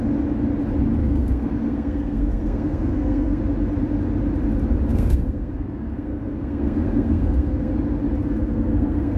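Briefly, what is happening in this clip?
Car driving on a road: a steady low rumble of road and engine noise.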